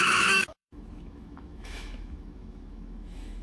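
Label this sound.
speaker buttons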